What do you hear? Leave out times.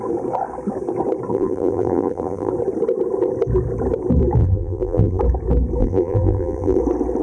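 Underwater sound picked up by a submerged camera: a continuous muffled rumble of water, with bubbling and crackling from the diver's bubbles and movements.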